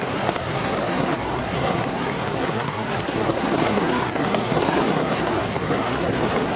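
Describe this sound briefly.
Steady rush of wind over the microphone of a motorcycle riding at road speed on a blustery day, with road and tyre noise mixed in.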